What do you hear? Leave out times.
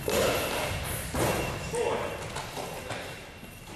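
A goalball with bells inside is thrown across a hardwood gym court.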